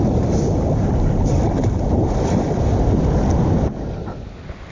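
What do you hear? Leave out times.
Ocean surf breaking and water churning around a swimmer, with heavy wind buffeting on the microphone.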